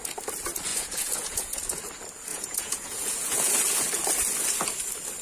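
Footsteps on a dry dirt path and grass and leaves rustling against the legs as someone walks through brush, with scattered light clicks and a swell of rustling about three and a half seconds in.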